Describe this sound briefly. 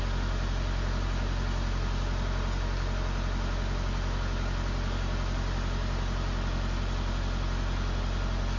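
Diesel fuel flowing from a pump nozzle into a semi truck's fuel tank, over a steady low engine hum.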